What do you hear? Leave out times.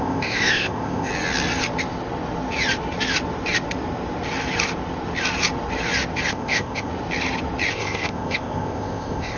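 Electric nail drill (e-file) with a white cylindrical bit buffing a natural nail near the cuticle.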